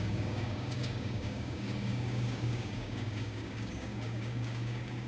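A steady low machine hum that eases off near the end, under faint rustling and scraping of hands working dry breadcrumbs in a steel bowl.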